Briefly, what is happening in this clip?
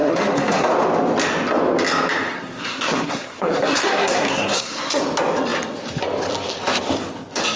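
Sheet-steel body panel pieces clanking, scraping and knocking irregularly as a channel section is worked into place on a car body.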